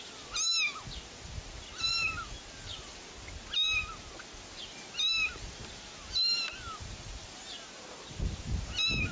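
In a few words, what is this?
cat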